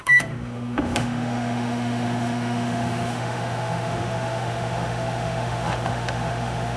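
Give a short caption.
Microwave oven.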